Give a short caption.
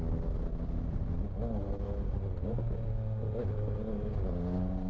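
Yamaha Tracer 900 GT's 847 cc inline-three engine under repeated acceleration, its note rising with each pull and dropping back at each gear change or roll-off.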